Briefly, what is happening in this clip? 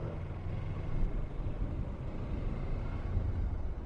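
Motorcycle engine running while riding, a steady low rumble.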